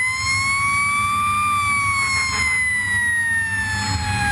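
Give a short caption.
Fire engine siren sounding over the truck's engine and road noise. The siren's pitch jumps up quickly and slides slowly back down again and again.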